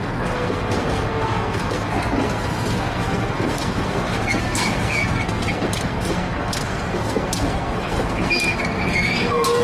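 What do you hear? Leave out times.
Ride noise inside a moving passenger train coach.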